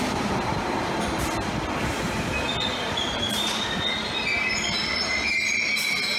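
London Underground 1972 Stock train pulling out of the platform: a steady rumble of wheels and motors, with high squealing from the wheels joining about three seconds in and growing stronger near the end.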